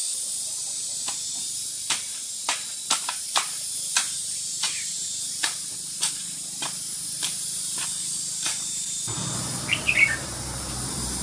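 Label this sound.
hoe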